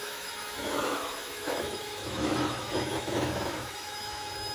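Electric hand mixer running steadily, whisking egg whites into a foam.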